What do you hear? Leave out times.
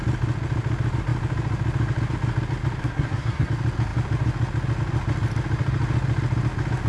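Ducati sport bike's engine idling steadily: a low rumble with a fast flutter.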